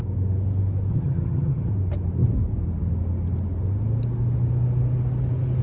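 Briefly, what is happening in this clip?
Car cabin noise while driving.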